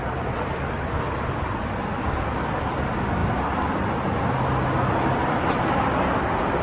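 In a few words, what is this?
wind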